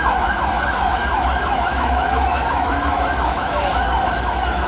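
Sirens on a convoy of armoured vehicles wailing together, many rising and falling sweeps overlapping, over a steady low rumble.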